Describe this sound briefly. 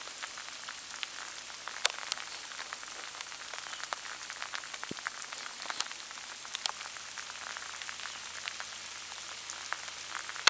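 Rain pattering steadily, with many scattered sharper taps of single drops.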